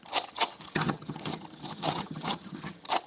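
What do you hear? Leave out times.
Plastic clicking and rattling of an MF8 Gigaminx puzzle's layers being turned by hand in quick runs of turns.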